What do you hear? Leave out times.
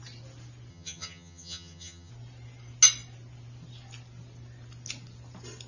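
Metal spoon and fork clinking and scraping against a plate in scattered sharp clinks.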